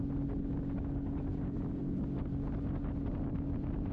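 Highfield Sport 390 RIB's outboard motor running steadily at high revs near top speed, with wind buffeting the microphone and water rushing along the hull.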